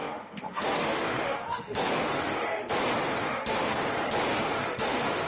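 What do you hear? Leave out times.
Semi-automatic pistol shots in an indoor shooting range, each ringing out in the range's echo.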